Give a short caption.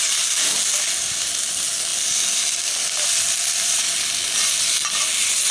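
Leftover bluegill sizzling in a cast-iron skillet.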